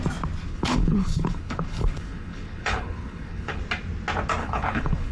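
Irregular light clicks and knocks of bicycle parts being handled and fitted during a road bike build, the loudest about half a second in and again near the end.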